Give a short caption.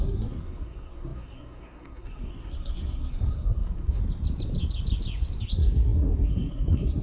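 Songbirds singing, repeating short rapid trilled phrases several times, over a low rumble.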